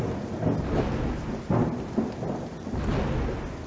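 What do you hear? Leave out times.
A thunderstorm: steady heavy rain with rumbles of thunder swelling several times.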